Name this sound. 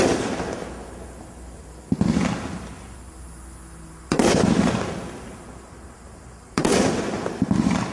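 firework cake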